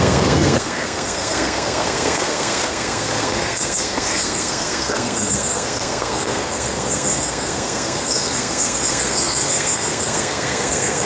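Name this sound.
birds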